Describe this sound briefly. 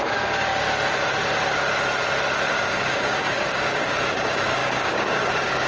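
Motorcycle engine running under way with wind and road noise.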